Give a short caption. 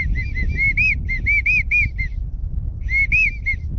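Wigeon-style whistling: runs of short, high, rise-and-fall whistled notes, some in quick strings, over low wind rumble on the microphone.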